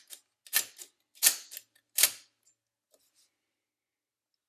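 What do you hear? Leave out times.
Lindström Record mechanical calculator's keyboard-to-step-drum mechanism clacking as it is worked: five sharp clacks at an even pace, a pause.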